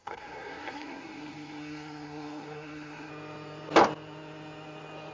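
Tesla Model X middle-row power seat motor humming steadily as the seat travels, with one sharp, loud pop about four seconds in: the pedestal's cover plate, stuck, springing free near the end of travel, a known fault on this car.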